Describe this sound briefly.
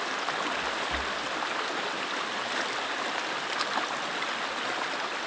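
Steady rushing of a shallow stream flowing over rocks, with a few brief clicks over it.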